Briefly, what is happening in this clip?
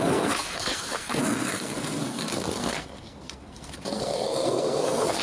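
Skateboard wheels rolling on street pavement and concrete, broken by many sharp clacks and scrapes from tail pops, landings and ledge grinds. The sound drops out abruptly a few times between short clips.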